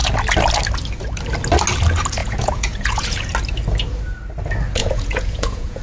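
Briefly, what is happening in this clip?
Hands washing cleaned mackerel in a basin of water: repeated splashing and sloshing.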